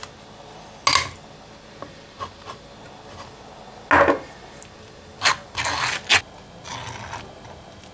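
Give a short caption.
Metal spoon clicking against a glass bowl and scraping mayonnaise across crisp toast, in short separate strokes with a few sharp clicks.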